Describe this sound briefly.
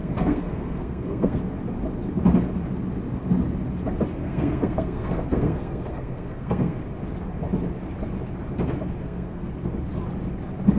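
Meitetsu 1000 series Panorama Super electric train running along the line. It makes a steady rumble with a low hum and frequent irregular knocks and clicks from the wheels on the track.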